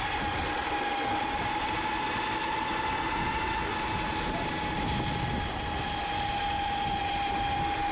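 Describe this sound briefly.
Ecomobl M24 Pro electric skateboard's motors whining under way.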